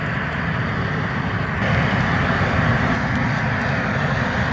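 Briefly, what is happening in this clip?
Propane weed-burner torch burning steadily, a continuous loud rushing hiss of the gas flame as it scorches grass.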